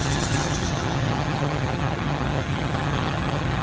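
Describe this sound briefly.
Steady low rumble of vehicle noise.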